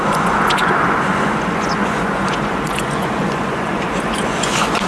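Steady hum of distant machinery on a harbour work barge, with a few small clicks and knocks and one sharp knock about five seconds in.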